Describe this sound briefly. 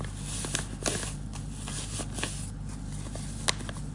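Tape-laminated paper crinkling and rustling in the hands as cotton stuffing is pushed into its pocket, in many small irregular crackles.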